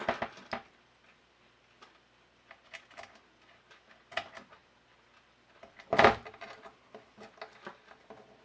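Small metal hanging clips clicking and scraping against the metal back panel of an LED grow light as they are worked into its corner holes: scattered light taps, with one sharper click about six seconds in.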